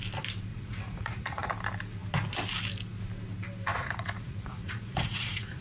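Chopped nuts dropped by the pinch into a silicone popsicle mould: scattered light clicks and rustles, the sharpest a little before the middle, over a low steady hum.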